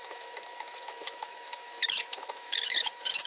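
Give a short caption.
Chicken sizzling and crackling as it fries in a pot.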